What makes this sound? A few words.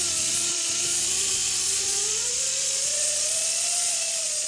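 die grinder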